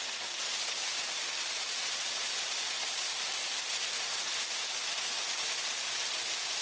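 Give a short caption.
Steady splashing hiss of a narrow stream of water falling into a shallow pool, an artificial waterfall.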